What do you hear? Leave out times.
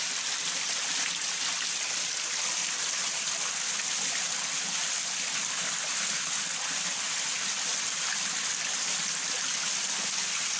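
Sewage welling up into a basement toilet bowl, the dark water churning with a steady rushing sound. It is the sign of the sewer line backing up under heavy rain.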